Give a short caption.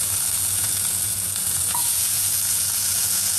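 Onions, curry leaves and chilli sizzling in hot oil in a pot.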